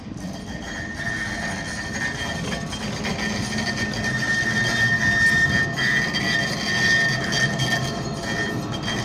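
Electric street tram passing close by on its rails: a rumble that grows louder from about half a second in and peaks around the middle, with a steady high whine through most of the pass.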